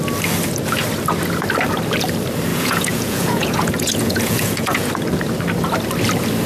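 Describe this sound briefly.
Double-bladed kayak paddle strokes dipping into calm water, with drips, small splashes and irregular sharp ticks and knocks over a steady low hum.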